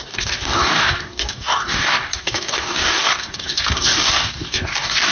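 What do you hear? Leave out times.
Muddy water sloshing and splashing in repeated irregular strokes as it is scooped and bailed with a metal basin.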